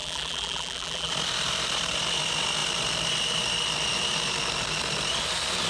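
Taranzy battery-powered mini chainsaw running under load, cutting through a thick log: a steady high whine from the chain and motor over the rasp of the cut, the pitch dipping slightly near the end.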